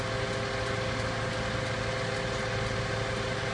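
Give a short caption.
Fire engines running steadily at the scene, a constant engine hum with a few steady tones.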